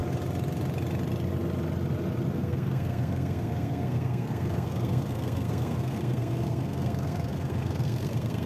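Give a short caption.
Fishing boat's engine running steadily under way, a loud, even drone.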